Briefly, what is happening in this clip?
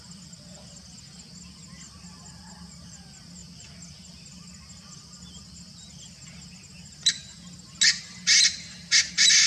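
Painted francolin calling.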